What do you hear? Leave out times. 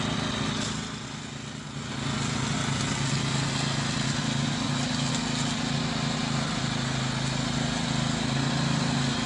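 Cub Cadet CC30H rear-engine riding mower running steadily while mowing and bagging leaves.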